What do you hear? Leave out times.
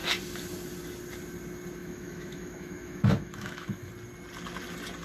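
Carbonated soda fizzing over ice in plastic cups.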